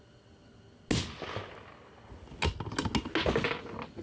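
Bolt-action .308 rifle: the trigger is pulled and the action lets off one sharp, loud snap about a second in, with a short ringing tail. About a second and a half later comes a quick run of metallic clicks and rattles as the bolt is worked open and the round is pulled out.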